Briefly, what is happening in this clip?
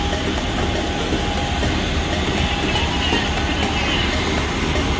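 Steady machinery noise on an airport apron beside a parked airliner: a continuous low rumble with a thin, high, steady whine.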